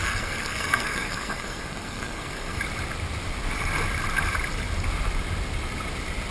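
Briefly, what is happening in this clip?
Kayak paddling: water splashing and dripping off the paddle blades, with low wind rumble on the microphone.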